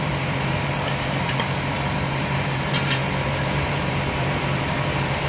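A steady low mechanical hum, with a couple of light clicks about three seconds in.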